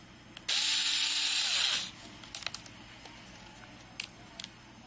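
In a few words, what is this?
electric screwdriver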